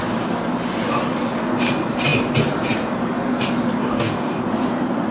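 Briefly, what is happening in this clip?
Steel knife blade scraping and clicking against a crocodile's hard, scaly hide.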